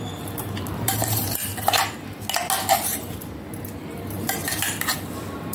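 Metal spoon clinking and scraping against bowls as thick green masala paste is scooped out and dropped onto raw chicken, several separate clinks spread over the seconds, over a steady low hum.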